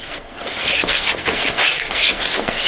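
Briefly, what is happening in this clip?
A scuffle on a wooden deck.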